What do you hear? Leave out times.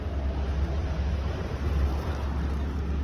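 Road traffic running steadily.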